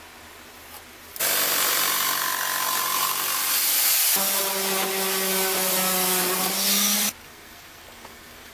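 Electric jigsaw cutting through birch plywood, starting about a second in and running in two stretches of about three seconds each, with a short break between them and a steady motor whine under the cutting.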